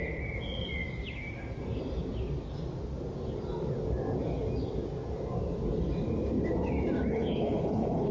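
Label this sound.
bird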